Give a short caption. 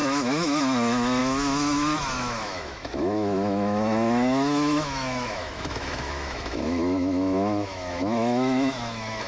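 Two-stroke engine of a 125 Beta RR Racing enduro bike, revving up and falling back in about eight bursts as the throttle is opened and shut over and over while riding the track.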